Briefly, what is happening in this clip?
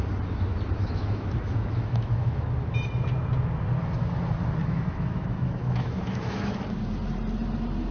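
Steady low rumble of a motor vehicle.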